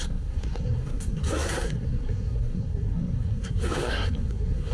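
Eating from a foil self-heating meal pouch with a plastic spoon: two short noisy bursts, about one and a half seconds in and again about four seconds in, over a steady low rumble.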